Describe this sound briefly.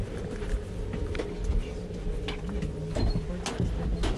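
Wheeled suitcase pulled along a sleeper-train carriage corridor, with scattered knocks and clicks as it bumps along, over a steady hum.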